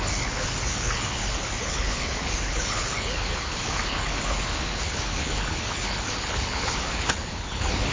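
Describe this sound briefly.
A large flock of European starlings calling all at once overhead: a dense, continuous din of high chattering chirps and whistles that swells and fades as the flock moves, over a low rumble of traffic.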